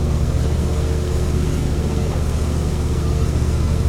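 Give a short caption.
Steady low motor-like hum, unchanging in pitch and level, with a faint higher tone that comes and goes.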